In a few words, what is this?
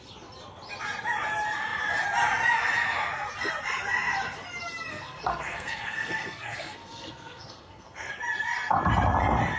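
rooster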